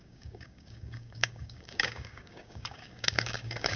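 Handling of a round wire-mesh catch basket: scattered sharp clicks and crackling rattles, with one loud click about one and a half seconds in, growing denser near the end.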